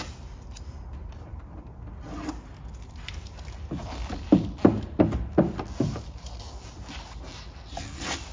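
Plastic squeegee with a felt or cloth edge rubbed across vinyl graphic film on a vehicle body panel: a run of about seven short, quick strokes about halfway through, with a few single strokes before and after.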